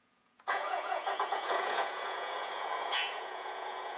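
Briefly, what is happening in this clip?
Tamiya MFC-03 sound unit in a 1/14 RC Volvo FH16 truck playing a simulated diesel truck engine start through its small built-in speaker.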